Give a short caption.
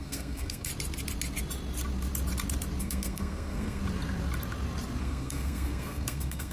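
Spoons clicking and scraping against a plastic bowl while stirring a thick glue mixture, in scattered bursts of quick ticks, over a steady low hum.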